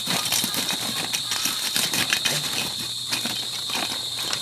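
Lumps of wood charcoal clicking and clattering against each other as they are picked by hand from a pile, busiest in the first three seconds, then thinning out. Crickets chirr steadily behind.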